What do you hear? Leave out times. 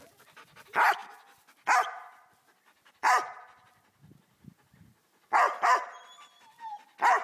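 Dog barking in play.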